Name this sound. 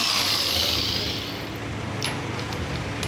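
angle grinder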